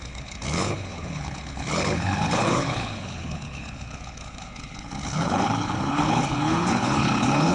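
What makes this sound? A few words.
race engine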